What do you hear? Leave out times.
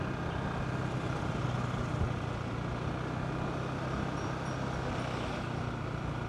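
Motorcycle engine running steadily while riding through city traffic.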